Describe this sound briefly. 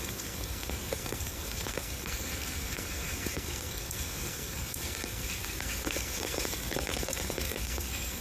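Rain pattering on an umbrella.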